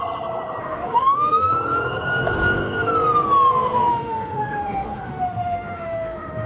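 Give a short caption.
Police car siren on a slow wail.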